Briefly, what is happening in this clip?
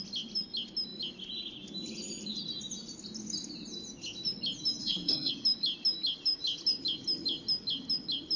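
Small wild songbirds chirping and calling: many short high notes.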